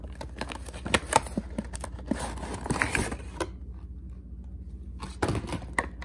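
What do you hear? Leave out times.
Plastic packaging crinkling and rustling in irregular handfuls as a clear plastic bag and a clear plastic clamshell tray are pulled out of a cardboard box and unwrapped, with a couple of short pauses.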